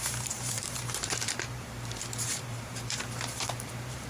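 Thick collaged paper pages of a spiral-bound junk journal crinkling and rustling as they are turned by hand, with clusters of short crackles a little after a second in and again about three seconds in.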